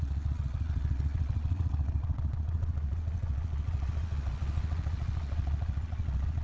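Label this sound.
motorcycle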